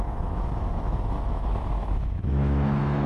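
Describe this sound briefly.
Light propeller aircraft at takeoff power: a loud, noisy rumble during the takeoff roll.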